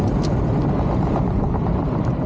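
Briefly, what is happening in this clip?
Steady, loud wind rumble on the microphone of a camera moving along a city street, with road and traffic noise beneath it and a few faint clicks and rattles.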